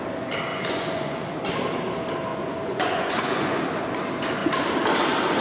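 Badminton rackets hitting the shuttlecock in a rally: a string of about ten sharp hits at an uneven pace, over the steady echoing hubbub of play on neighbouring courts in a gym.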